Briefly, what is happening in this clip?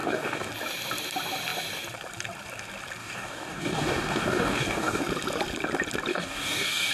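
Scuba diver breathing through a regulator underwater.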